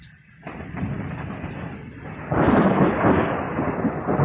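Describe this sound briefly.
Heavy rain falling steadily.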